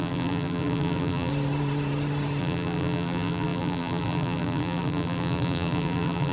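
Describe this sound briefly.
A woman sounding the Qi Gong healing sound of the lungs: one long, soft, steady sound on a slow exhalation, the air let out in a thin stream rather than pushed.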